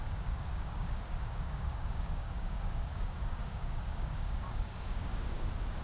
Moorlinse, Berlin Buch - near the pond, ambience
08:19 Moorlinse, Berlin Buch